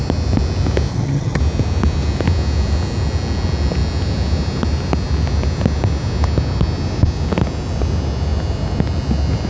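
A steady low hum with many sharp clicks scattered irregularly over it.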